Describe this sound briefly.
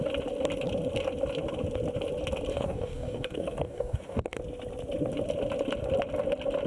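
Underwater sound picked up by a camera while snorkelling.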